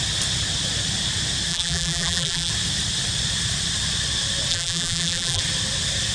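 Steady outdoor ambience: a continuous high drone of insects with a low rumble beneath, unchanging throughout.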